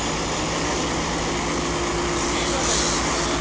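Fire engine's diesel engine running steadily, with a low even throb and a steady hum. A higher steady tone joins about a second in.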